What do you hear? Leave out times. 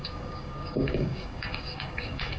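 Buttons and clickpad of an Apple TV Siri Remote being pressed: light, irregular clicks.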